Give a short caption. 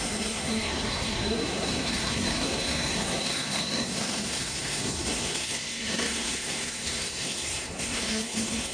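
Freight cars of an intermodal train rolling past: a steady, loud rumble and clatter of steel wheels on rail, with thin squealing tones from the wheels.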